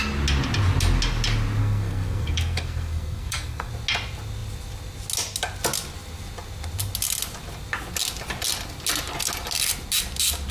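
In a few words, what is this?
ratchet wrench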